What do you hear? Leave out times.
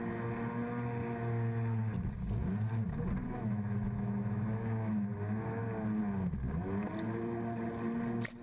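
Jet ski engine running hard, its pitch dropping and climbing back several times as the throttle is eased and reapplied through turns, with water rushing and splashing close by.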